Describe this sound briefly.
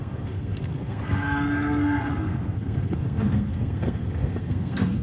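Cattle lowing.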